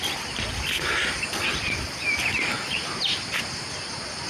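Small birds chirping in short scattered calls over a steady high insect drone, with a couple of faint clicks.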